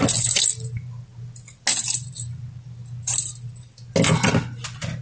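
Fabric scissors snipping thread ends off a freshly sewn patchwork seam: about four separate metallic snips with a brief high ring of the blades.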